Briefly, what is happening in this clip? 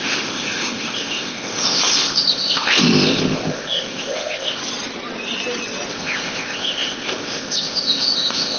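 Birds chirping now and then outdoors, over rustling and handling noise from herbs being gathered among garden plants.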